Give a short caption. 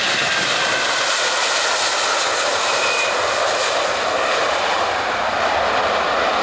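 Airbus A330-243's Rolls-Royce Trent 700 turbofans at take-off thrust during the take-off roll and lift-off.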